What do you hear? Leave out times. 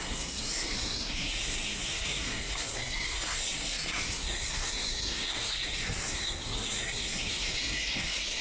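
Forest ambience.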